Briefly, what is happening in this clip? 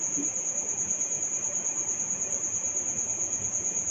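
A cricket chirping steadily in the background: a continuous high trill with rapid, even pulses.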